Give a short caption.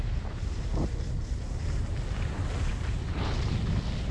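Wind buffeting the microphone of a skier's camera during a downhill run, a heavy steady rumble.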